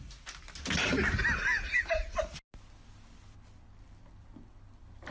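A person laughing: a run of short, high-pitched giggles starting about half a second in and lasting about a second and a half. It then cuts off abruptly, leaving only a faint, steady low hum.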